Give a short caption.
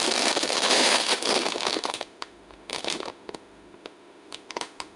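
Food wrapper crinkling close to the microphone: a few short rustles.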